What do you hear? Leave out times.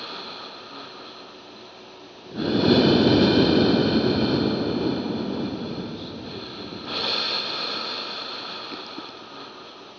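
Ambient soundtrack of wave-like surges of noise with a faint high ringing above them.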